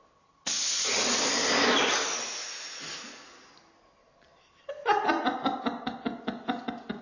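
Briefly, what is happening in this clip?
Wagner Control Pro 250M airless paint sprayer.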